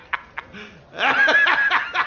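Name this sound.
laughter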